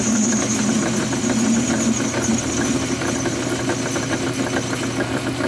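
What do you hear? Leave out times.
Metal lathe running steadily while its tool bit chamfers the outer edge of a spinning metal cap.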